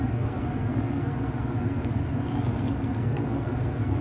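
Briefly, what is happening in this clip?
Steady low mechanical hum, like a fan or motor running.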